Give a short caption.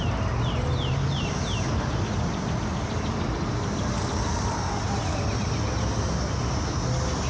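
Outdoor insect chorus: a steady buzzing background.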